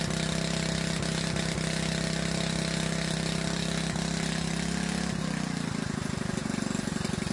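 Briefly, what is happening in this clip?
DuroMax XP7HPE 212cc single-cylinder four-stroke engine running on a homemade go-kart drive train, its speed changing several times.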